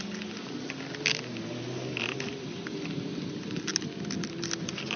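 Ratchet buckle on a Snowfeet ski-skate binding being cranked to tighten the strap over a boot: scattered sharp clicks, becoming a rapid run of ratcheting clicks in the last couple of seconds. A low wavering hum sits underneath.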